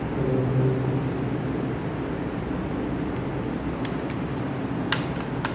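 Steady background noise with a low hum, then a few light clicks near the end.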